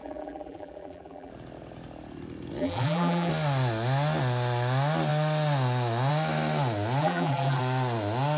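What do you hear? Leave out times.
Chainsaw cutting into a jackfruit tree trunk.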